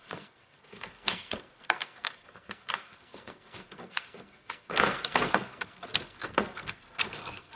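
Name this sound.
power tool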